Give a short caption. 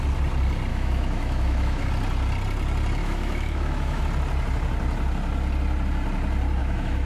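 Diesel tractor engines running steadily under load, among them a Massey Ferguson 7250 DI's three-cylinder engine, with a deep pulsing rumble, while its tyres churn through water and mud.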